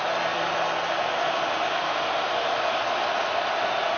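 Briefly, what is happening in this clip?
Large football-stadium crowd making loud, steady noise on an opponent's third down: a dense, even wall of many voices that neither swells nor drops.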